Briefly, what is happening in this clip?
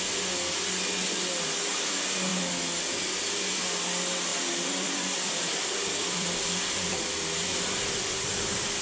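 Riccar 100 upright vacuum cleaner running steadily while being pushed over a hardwood floor: a constant motor whine and rush of air, with small rises and dips in level as it moves.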